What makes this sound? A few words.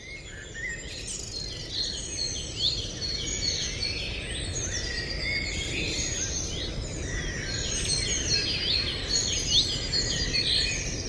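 birds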